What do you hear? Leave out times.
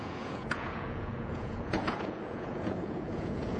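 Skateboard wheels rolling on concrete.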